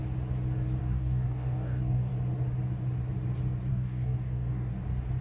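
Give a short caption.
Dubai Metro driverless train running at speed on an elevated track, heard from inside the car: a steady low rumble with a thin, even whine over it.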